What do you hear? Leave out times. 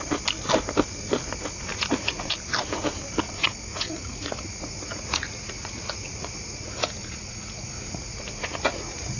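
Close-miked eating sounds as chowmein noodles and a chicken lollipop are chewed.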